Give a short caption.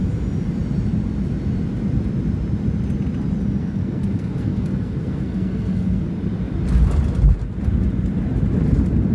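Cabin noise of a Boeing 737-700 landing.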